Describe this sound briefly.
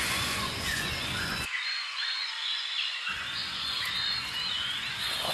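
Birds chirping faintly over steady low background noise.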